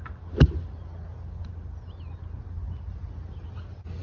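A six iron striking a golf ball off the tee: one sharp crack about half a second in, over faint outdoor background hum.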